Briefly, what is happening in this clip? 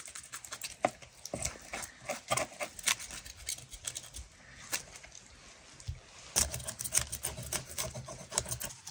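A knife scraping scales off small whole fish on a wooden board: a quick, continuous run of rasping strokes, with a few sharper knocks of the blade.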